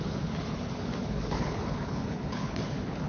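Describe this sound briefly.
Badminton rackets hitting a shuttlecock.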